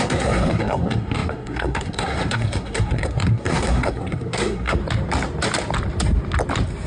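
Rapid, irregular clicking and clacking of small hard objects being handled, over a steady background din.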